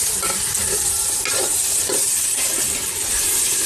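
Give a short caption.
Chicken meat sizzling in a metal pot as it is fried and stirred with a ladle, the ladle scraping and clicking against the pot.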